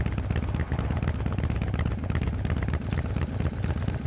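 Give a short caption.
Harley-Davidson Forty-Eight's air-cooled 1200 cc V-twin running through a Vance & Hines aftermarket exhaust: a steady, deep stream of rapid exhaust pulses with no clear revving up or down.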